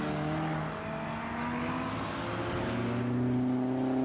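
A modified car's engine accelerating past, its pitch climbing steadily for about three seconds and loudest near the end.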